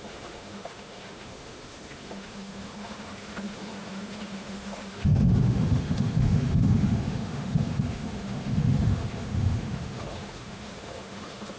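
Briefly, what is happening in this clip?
Rain falling steadily, with two rolls of thunder.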